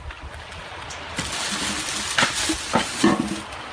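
A low crackling hiss with three sharp knocks close together in the second half: handling knocks beside a wood cooking fire.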